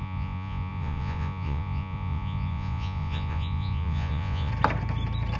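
Newly hatched chicks peeping in an incubator: short rising peeps, scattered at first and more frequent in the second half, over the incubator's steady hum. A single sharp knock about four and a half seconds in.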